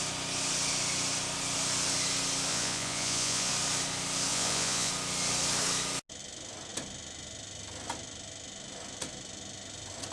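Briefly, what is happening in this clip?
Electric tempe chip slicing machine running.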